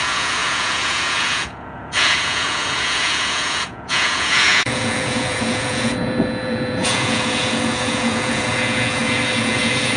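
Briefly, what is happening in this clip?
Sandblast cabinet gun blasting abrasive onto rusty steel toy parts: a loud steady hiss that stops briefly several times and starts again.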